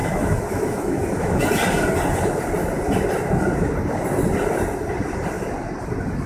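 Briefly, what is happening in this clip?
R68 subway car running through a tunnel, heard from inside the car: a steady rumble of wheels on the rails and car noise.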